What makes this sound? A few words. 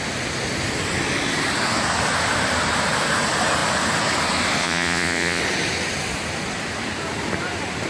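waterfall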